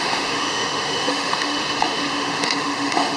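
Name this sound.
RC jet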